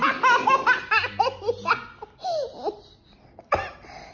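A three-year-old child laughing in quick bursts that trail off after about two seconds. There is a single sharp click near the end.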